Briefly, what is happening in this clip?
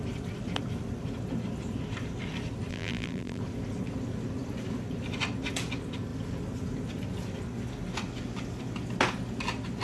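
Steady low hum of running aquarium equipment, with scattered light clicks and scrapes from a Mag-Float magnetic algae cleaner with a razor blade being worked along the tank glass.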